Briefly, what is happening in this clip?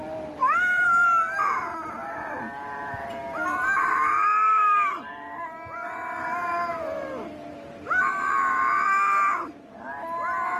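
Cats meowing and yowling in long, overlapping calls that rise and fall in pitch.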